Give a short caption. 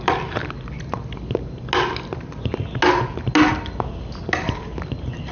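A metal spoon clinking and scraping against a ceramic plate as it cuts into soft chocolate pudding with vanilla custard sauce, about seven sharp clicks spread through, some with a short scrape. Soft chewing sounds lie beneath.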